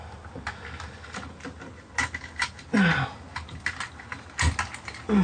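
Light clicks and taps from insulated electrical cable being pushed by hand into a ceiling electrical box, with two short falling vocal sounds, one about three seconds in and one near the end.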